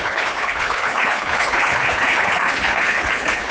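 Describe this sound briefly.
Audience applauding.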